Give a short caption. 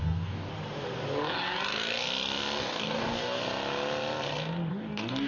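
Jaguar F-Type SVR's V8 revving and accelerating hard, its pitch climbing and dropping back through several upshifts.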